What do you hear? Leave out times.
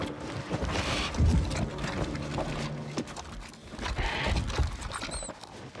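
Harris hawks scrabbling on a dry animal skull: many clicks and scrapes of talons on bone.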